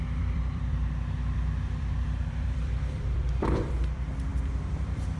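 A pickup truck's door shut once with a sharp, loud thud about three and a half seconds in, over a steady low hum.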